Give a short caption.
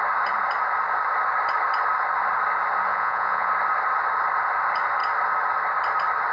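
Model F40PH diesel locomotive running under its onboard sound decoder: a steady diesel engine sound through the model's small speaker, with light clicks in close pairs several times as its wheels pass over rail joints.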